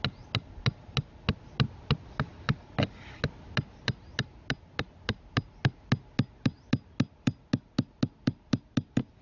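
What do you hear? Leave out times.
Claw hammer driving a thin wooden stake into sandy ground.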